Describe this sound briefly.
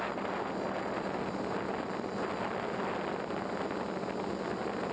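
A small drone's electric motors and propellers hum loudly, heard from the onboard camera, with the pitch wavering slightly as the drone flies.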